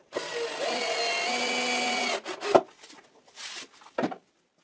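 Cordless drill/driver driving a screw through a plywood board into the wooden table rail: the motor whines steadily for about two seconds, then stops. A sharp knock follows, then a few fainter knocks.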